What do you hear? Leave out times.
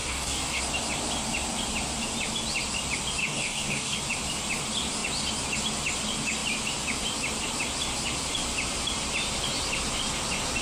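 Outdoor ambience.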